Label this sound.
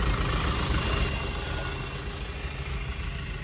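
diesel engine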